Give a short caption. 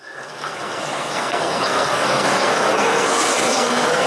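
Outdoor ambience fading in: a steady background hiss with a faint insect-like buzz and scattered faint short chirps.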